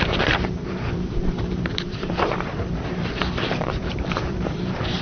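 Sheets of paper rustling and crinkling as a stack of printed pages is leafed through by hand, in irregular crackly bursts, over a steady low electrical hum.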